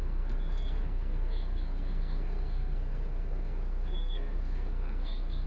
Taiwan High Speed Rail Station, In the Bus stop, Sony PCM D50 + Soundman OKM II